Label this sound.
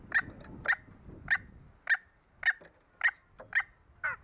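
junglefowl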